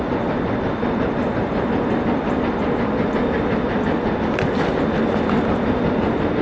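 Passenger train rolling by with a steady rumble of wheels on rail, and sharp clicks a little past four and five seconds in.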